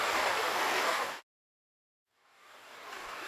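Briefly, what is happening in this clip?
Even rushing noise like flowing water, in three long stretches that swell up and fade away, split by two short silences.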